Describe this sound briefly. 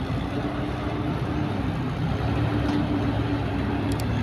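Caterpillar hydraulic excavator's diesel engine running with a steady hydraulic whine while digging and loading.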